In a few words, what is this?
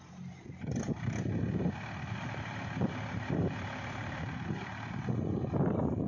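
tractor engine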